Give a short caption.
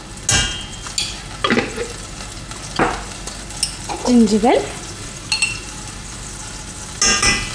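A wooden spoon stirring chopped onion and garlic frying in oil in a stainless steel pot, with repeated sharp knocks of the spoon against the pot.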